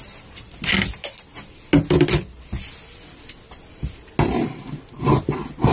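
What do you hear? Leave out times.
Large tailor's shears cutting through folded trouser fabric.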